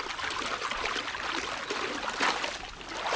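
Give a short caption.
Falling water hissing steadily, with scattered ticks, in two long stretches that start and stop abruptly. Short high bird chirps sound in the quieter gaps between them.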